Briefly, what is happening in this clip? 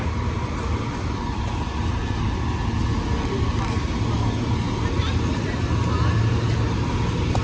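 Steady low hum of fire apparatus engines idling along the road.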